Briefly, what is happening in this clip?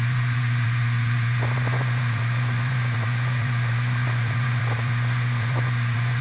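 Toshiba MK1002TSKB 1TB 7200 rpm 3.5-inch enterprise hard drive spinning with a steady low hum and hiss at idle.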